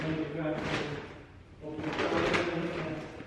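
Modern kitchen drawers being slid open and pushed shut, with a few sharp knocks, under a voice talking.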